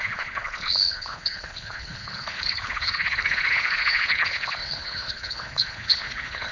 Newington Armory, Sydney, NSW, Australien - Frogs
Frogs in the evening in a small area of wetland at the entrance of the Newingtomn Armory